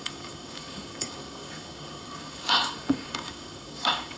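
Kitchen knife knocking on a plastic cutting board as a peeled banana is sliced: three sharp knocks in the second half, the first the loudest.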